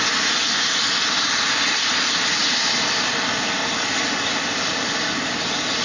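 Eurocopter EC135 air-ambulance helicopter's turbine engines running on the ground before lift-off, a steady loud hissing whine.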